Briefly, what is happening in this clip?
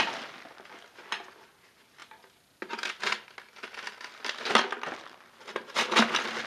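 Lumps of baked bituminous coal being broken out of a paint can and dropped onto a plastic sheet. It comes as short bursts of crunching, cracking and clinking, about half a dozen of them at uneven intervals.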